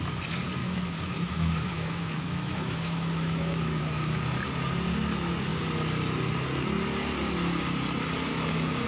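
Motorcycle engine running as it rides through street floodwater, its pitch rising and falling, over a steady hiss of rain and water.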